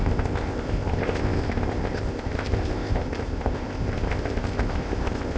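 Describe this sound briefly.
Wind rushing over the camera microphone on a mountain-bike descent, steady and loud, with scattered knocks and rattles from the bike over rough trail.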